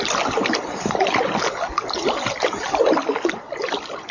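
Water lapping and splashing against an inflatable packraft moving down a shallow river, with small irregular splashes.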